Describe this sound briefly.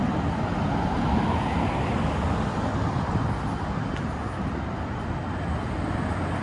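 City street traffic.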